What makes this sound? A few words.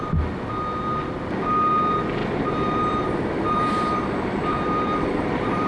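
backup alarm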